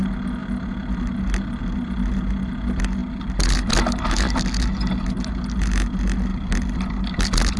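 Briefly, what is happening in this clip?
Noise of a bicycle being ridden: a steady low rumble with frequent rattles and clicks.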